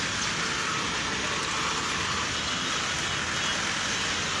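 Steady traffic noise of a busy roadside, with vehicle engines and tyres running past in an even wash.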